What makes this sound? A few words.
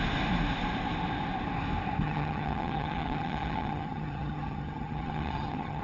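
wind noise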